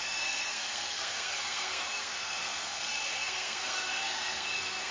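L'ange Le Volume hot-air brush blowing steadily on its cool setting, a constant rush of air with a faint high whine, used to set the lifted hair at the crown.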